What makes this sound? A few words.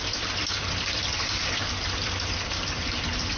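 fishing reel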